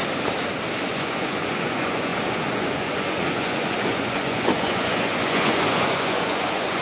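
Ocean surf washing and surging over a flat rock shelf, a steady rushing wash of breaking water.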